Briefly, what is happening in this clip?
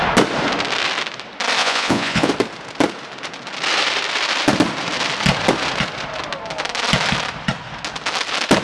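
Aerial fireworks shells bursting: a rapid series of loud bangs over a dense, continuous crackle from the bursting stars.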